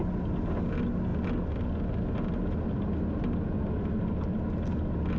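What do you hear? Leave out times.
Skid steer's diesel engine running steadily at an even speed, with a few faint knocks here and there.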